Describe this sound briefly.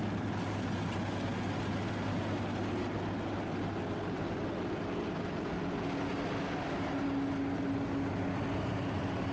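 Yanmar YH850 combine harvester's diesel engine running steadily.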